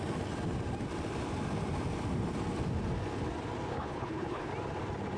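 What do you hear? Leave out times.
Small motorcycle engines of sidecar tricycles running at road speed, with wind and road noise from a moving vehicle. The engine drone is steady.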